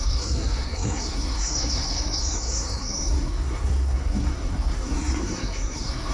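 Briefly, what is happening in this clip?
Low rumble of a Class 66 diesel locomotive and its wagons fading as the train draws away.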